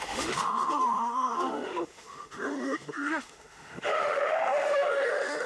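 Straining, animal-like groans from the film's rhino, played backwards: three drawn-out bending calls, the last about two seconds long.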